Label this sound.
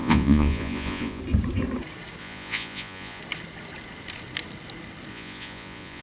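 underwater camera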